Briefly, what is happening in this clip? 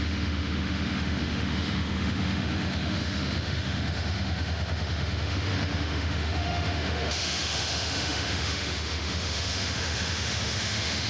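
CSX diesel-electric freight locomotives passing close by.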